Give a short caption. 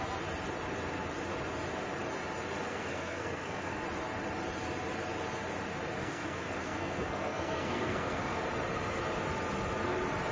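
A 4-axis CNC special-purpose drilling and tapping machine running, its spindles drilling holes in a pressed metal tray clamped in its fixture.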